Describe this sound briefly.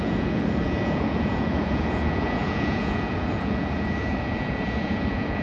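Airbus A320neo jet's CFM LEAP-1A turbofan engines running as the airliner rolls out on the runway after landing.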